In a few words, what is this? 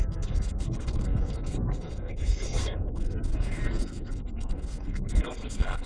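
wind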